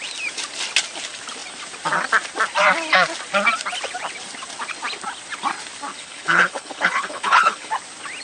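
A flock of domestic ducks quacking in short bursts. The calls cluster loudest about two to three and a half seconds in and again near the end, with scattered softer quacks between.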